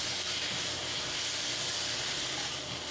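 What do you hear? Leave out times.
Rice noodles and vegetables sizzling in a hot carbon steel wok as they are tossed with a metal spatula and chopsticks.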